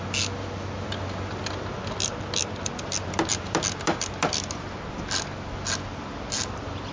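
Scattered, irregular metal clicks and short scrapes as the positive battery terminal clamp is slid onto the post and worked with a hand-held socket. The sharpest, loudest clicks come in a quick cluster about three to four seconds in.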